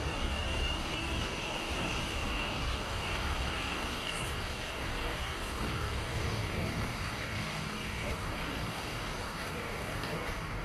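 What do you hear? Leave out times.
Street traffic ambience: a steady rumble of passing trucks and cars.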